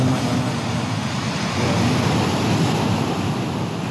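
Ocean surf breaking and washing up on a beach, a steady rushing sound.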